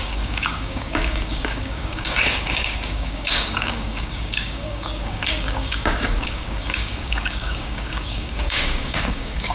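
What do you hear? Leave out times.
Close-up eating sounds: chewing and sucking on Boston lobster meat, broken by scattered sharp clicks and cracks of the shell being pulled apart by hand.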